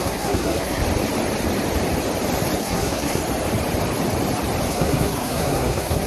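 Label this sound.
ocean waves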